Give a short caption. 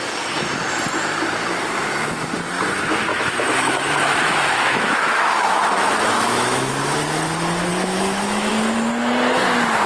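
Indian Pacific passenger train rolling past, a steady rumble of carriage wheels on the rails.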